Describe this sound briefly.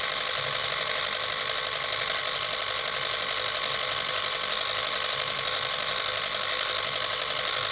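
Film projector running: a steady, unchanging mechanical whirr from the projector's film transport and motor.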